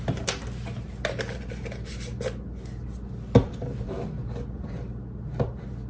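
Kitchen handling sounds: light taps, clicks and rubbing as spice jars and a plastic measuring spoon are picked up and set down on the counter, with a sharper knock about three and a half seconds in, over a steady low hum.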